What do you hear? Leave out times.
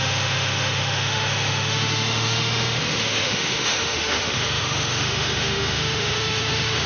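John Deere 5036D tractor's three-cylinder diesel engine running steadily under way, heard from the driver's seat.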